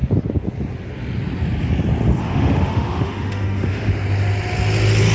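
A road vehicle approaching and passing: a low engine hum and tyre hiss grow steadily louder, peaking near the end.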